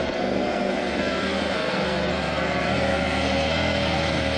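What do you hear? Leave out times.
Water-cooled Zenoah G300PUM two-stroke goped engine with a WT-668 carburetor, idling steadily on a bench stand.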